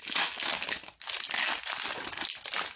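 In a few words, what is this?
foil wrapper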